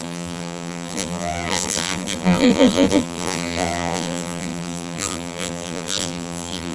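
Eating sounds of someone chewing chicken with her mouth open: lip smacks and wet mouth clicks scattered throughout, with a brief muffled vocal sound through a full mouth about two and a half seconds in.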